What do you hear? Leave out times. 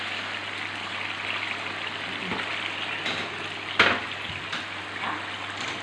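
Fish curry simmering and bubbling steadily in a wok over lowered heat, with a steady low hum beneath. A few light knocks.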